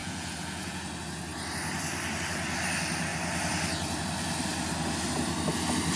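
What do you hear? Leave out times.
Freight train departing behind EMD SD70M-2 diesel locomotives: a deep, steady engine drone that grows steadily louder as the locomotives approach, with a Nathan K5LLA five-chime air horn sounding.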